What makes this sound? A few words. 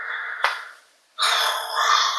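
footsteps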